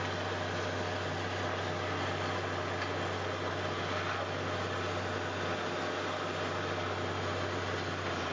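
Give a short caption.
Truck-mounted borewell drilling rig running steadily, its engine and air compressor droning while air is blown down the hole.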